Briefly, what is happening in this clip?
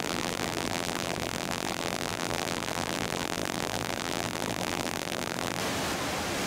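A large waterfall's falling water rushing, a loud, steady, unbroken noise.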